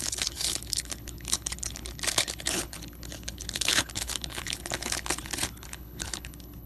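Crackly foil wrapper of a Topps Chrome baseball card pack being torn open and crinkled by hand, dying down about a second before the end.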